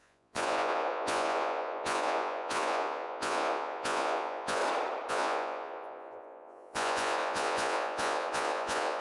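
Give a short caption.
Handgun fired in three fast strings of shots, each shot ringing out through the trees.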